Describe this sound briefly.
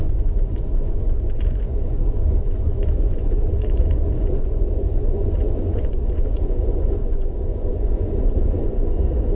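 Steady low rumble of an Amtrak Superliner passenger train running along the track, heard from inside the car: wheels on rail and car-body noise.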